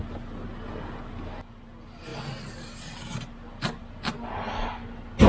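Hand tools being handled against fibreglass and timber: a rubbing scrape, two sharp clicks, then a louder knock near the end.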